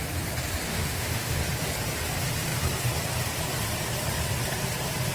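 Steady outdoor background noise: a low, unsteady rumble under an even hiss, with no distinct events.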